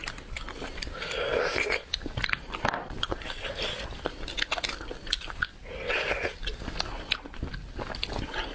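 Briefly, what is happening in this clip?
Close-miked eating sounds of roasted bone marrow being spooned and sucked from a bone and chewed: dense wet mouth clicks and chewing.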